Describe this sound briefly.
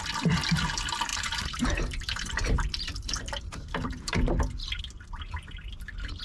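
Water draining out of the OMC 140 engine's cooling passages at the water pump as it comes off: dripping and splashing.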